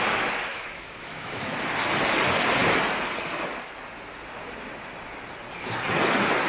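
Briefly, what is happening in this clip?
Sea surf washing onto a beach.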